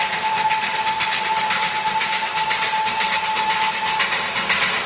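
Darjeeling Himalayan Railway B-class steam locomotive and its carriages passing close by, with a fast rhythmic clatter and a steady high tone that stops about four seconds in.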